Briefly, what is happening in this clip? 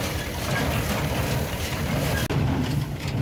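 CLAAS Markant 50 small square baler at work behind a tractor: the baler's pickup and plunger mechanism clattering with repeated knocks over the steady running of the tractor engine.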